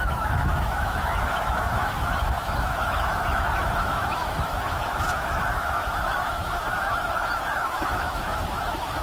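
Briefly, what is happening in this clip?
A large flock of waterfowl on tidal flats calling all at once: a steady, dense chorus of many overlapping honks and calls.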